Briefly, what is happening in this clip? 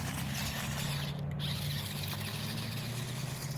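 Small electric motor and plastic gearbox of a toy-grade RC buggy whining steadily as it drives up a dirt bank.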